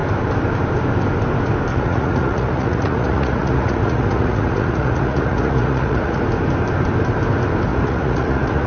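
Fast, even ticking, about five or six light high clicks a second, over a steady low electrical hum, from a function generator driving a wired stainless-steel rod in an ultrasonic test setup.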